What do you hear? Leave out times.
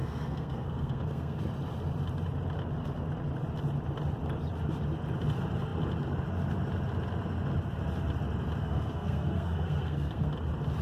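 Steady low rumble of a vehicle's engine and tyres, heard from inside the cabin while driving.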